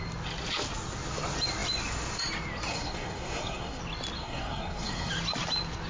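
Feeder cast: the line hisses off the spinning reel's spool for about a second and stops with a sharp snap as it hits the line clip. Another sharp click comes a few seconds later, with small birds chirping.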